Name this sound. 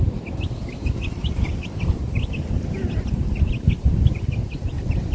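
wind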